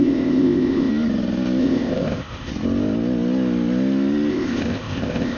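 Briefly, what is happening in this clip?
2017 Husqvarna TE 250 two-stroke enduro engine ridden uphill on a rough trail.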